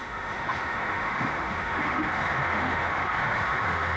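Steady rushing drone of a light aircraft in flight, a Cessna 152 Aerobat entering a spin, growing gradually louder. It is heard from the soundtrack of old TV footage played back over a speaker.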